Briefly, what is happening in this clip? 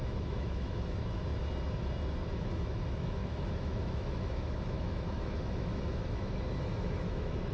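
Cabin noise of an Embraer ERJ-170 airliner on the ground with its GE CF34-8E turbofans at idle: a steady low rumble under a steady whine.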